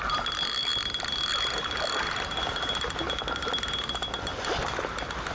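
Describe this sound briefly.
Shimano Stradic spinning reel being cranked while a hooked asp is played in on a bent rod, with a steady high whine running through most of it.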